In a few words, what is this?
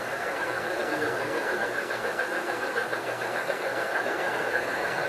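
model train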